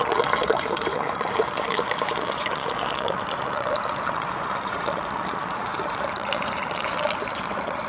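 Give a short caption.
Water running and splashing steadily into a plastic container, pumped through a compost heater's pipe circuit by a small 12-volt pump.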